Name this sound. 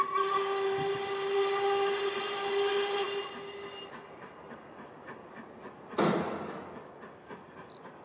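steam whistle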